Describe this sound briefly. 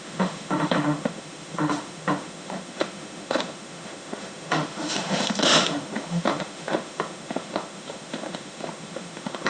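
Irregular small clicks, scrapes and rattles of hand work on car parts.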